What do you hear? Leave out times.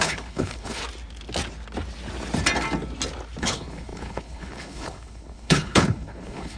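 Pieces of scrap metal being handled and set down: a run of irregular thunks and knocks.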